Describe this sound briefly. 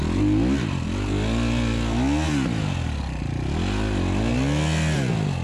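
Off-road dirt bike engine heard up close from the bike itself, revving up and down over and over as the rider works the throttle through a twisty trail.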